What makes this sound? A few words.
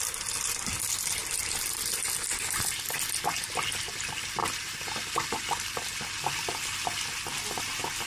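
frying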